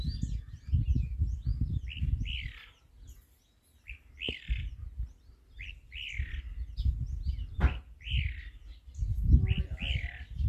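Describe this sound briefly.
Chalk-browed mockingbird (sabiá-do-campo) singing.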